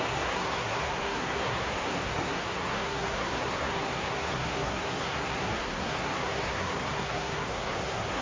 Outdoor Ambience - - Stereo Out
Subtle and general external atmosphere
Ambience, ambient, atmos, atmosphere, field-recording, outdoors, outside, Tone